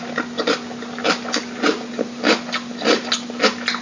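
A person chewing a mouthful of crunchy raw cabbage salad with the mouth near the microphone: a run of faint, irregular crisp crunches, two or three a second.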